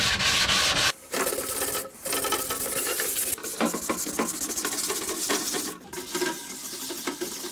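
A wet sanding pad rubbing back and forth over a filled and primed carbon-fiber rudder blade in a paste of sanding slurry, polishing the finish rather than cutting it. The scrubbing breaks off briefly about a second in, again at two seconds, and once more near six seconds.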